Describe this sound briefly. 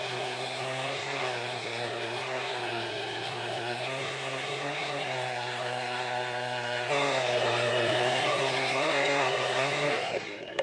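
Gas chainsaw cutting lengthwise into an elm log: the engine runs at high revs, its pitch dipping and recovering as the chain bites.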